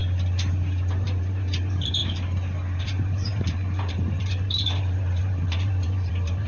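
A steady low mechanical hum, with a short high chirp about every two and a half seconds and scattered faint clicks.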